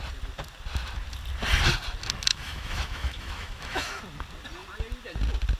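Indistinct voices in the background over a steady low rumble, with short bursts of rustling noise about one and a half and three and a half seconds in.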